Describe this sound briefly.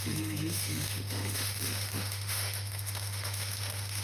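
Plastic packaging crinkling and rustling as it is handled.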